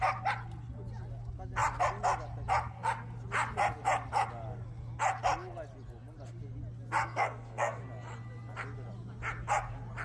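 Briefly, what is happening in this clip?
Jindo dogs barking in repeated clusters of short, sharp barks and yips, over a steady low hum.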